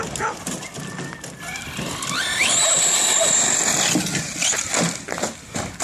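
1/8-scale brushless electric RC truggy (DHK Zombie 8E) accelerating: the motor's whine rises in pitch and then holds high and steady for about a second and a half. Several sharp knocks follow.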